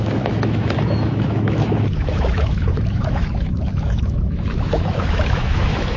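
Water lapping and splashing against a kayak hull, with many small scattered clicks and a steady low rumble of wind on the microphone.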